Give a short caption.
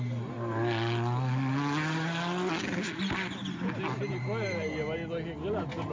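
Rally car engine at high revs, its pitch dipping and climbing again several times as the car slows for the bends and accelerates out of them.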